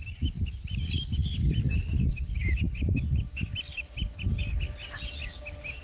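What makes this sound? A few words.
birds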